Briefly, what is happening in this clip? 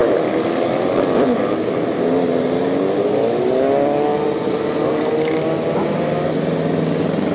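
A procession of motorcycles riding past, several engines overlapping, their pitch rising and falling as each bike goes by.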